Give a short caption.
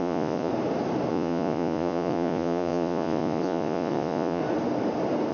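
Steady cabin noise of a jet airliner in cruise, heard inside the cabin: an even, unchanging rush of airflow and engines.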